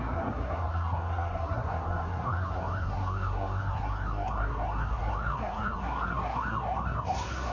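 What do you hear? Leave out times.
Emergency sirens of a fire engine and an ambulance.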